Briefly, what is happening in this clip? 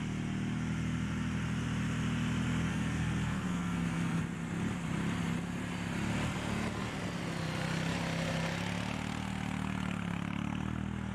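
Honda 500 FA ATV engine running under load as it tows a spring-tine cultivator across loose soil, its pitch drifting up and down as the machine turns and moves nearer and farther.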